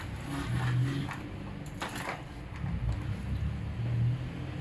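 A few light knocks and clunks as a motorcycle cylinder head and small metal parts are handled and set down on a workbench, over a continuous low rumble.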